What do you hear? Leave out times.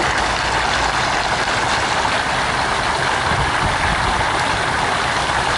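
Steady rush of running water with no break or change.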